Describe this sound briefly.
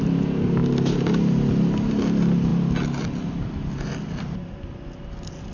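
Sharp knocks and taps of lemongrass stalks being bashed with a stone pestle on a plastic cutting board.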